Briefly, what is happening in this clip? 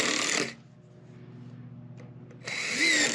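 DeWalt cordless impact driver driving screws through a wooden block into a purlin, in three short runs.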